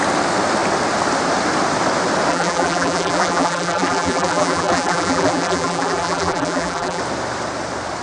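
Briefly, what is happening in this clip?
A shallow rocky river rushing over boulders.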